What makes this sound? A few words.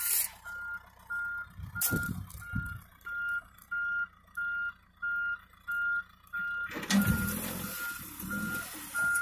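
reversing alarm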